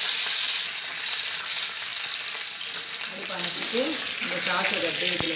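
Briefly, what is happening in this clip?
Curry leaves and mustard seeds sizzling in hot oil in a small pan: the tempering (tadka) for a South Indian buttermilk curry. The sizzle starts suddenly as the leaves go in and carries on steadily.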